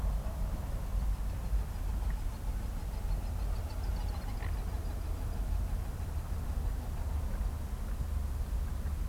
sheep, wild geese, ducks, barking dogs and other busy animals
the city, the country & me: march 5, 2013
5 March, 19:14